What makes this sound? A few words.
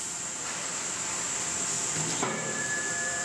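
metal clank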